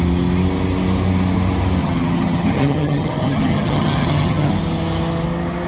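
Engines of several street cars and pickup trucks racing together, running loud and hard, with one engine revving sharply up a little under three seconds in and another dipping and recovering about a second later.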